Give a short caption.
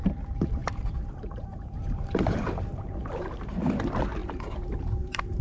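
Light taps and scrapes of rice being spooned and pressed into a musubi mould: a few scattered clicks over a steady low rumble.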